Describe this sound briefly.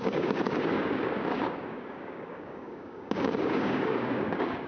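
Fireworks display.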